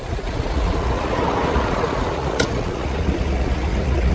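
Steady low engine rumble and road noise of a tourist road train, heard from on board as it drives along a street, with one sharp click about two and a half seconds in.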